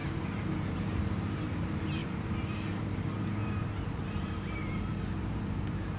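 A steady engine drone holding an even pitch, with a few faint taps of a soccer ball being dribbled on grass.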